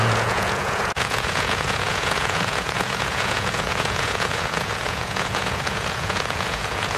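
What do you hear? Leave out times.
Steady rain falling on the rose bushes and garden.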